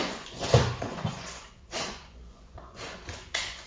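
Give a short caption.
Several short rustles of packaging with a few light knocks, as products are rummaged through and lifted out of a delivery box.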